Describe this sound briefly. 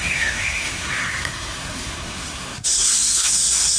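Tropical forest ambience.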